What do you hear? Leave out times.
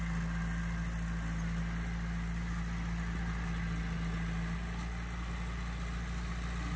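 Mini bulldozer's engine running at a steady pitch.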